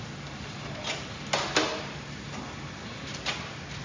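Tofu packing conveyor running with a steady low machine hum, with a few sharp metallic clacks as the line of tray holders moves along.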